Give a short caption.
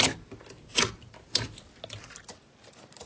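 Clear slime pressed and poked by fingers, giving off sharp, irregular clicky pops as trapped air bursts.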